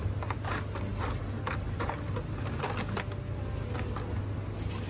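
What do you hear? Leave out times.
Plastic blister-pack toy car cards clicking and crinkling as they are handled and slid on metal display pegs, a string of short sharp clicks. A steady low hum runs underneath.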